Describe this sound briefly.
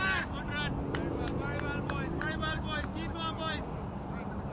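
Voices of cricket players calling and talking across the field, the words unclear, over a steady low rumble.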